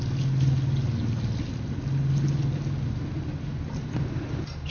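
Hot water poured in a steady stream into a wok over dry pancit canton noodles and vegetables, the stream swelling and easing as it falls. A brief light click near the end.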